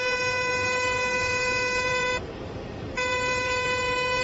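Indian Railways locomotive horn sounding two blasts on one steady pitch, very loud: a long blast of about three seconds, then after a short gap a shorter one of about a second and a half.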